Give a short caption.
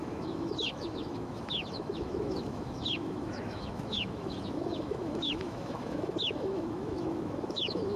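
A flock of feral rock pigeons cooing, a continuous low rolling murmur of many overlapping coos.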